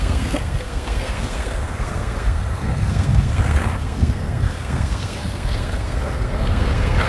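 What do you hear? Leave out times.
Wind buffeting the microphone in a steady low rumble.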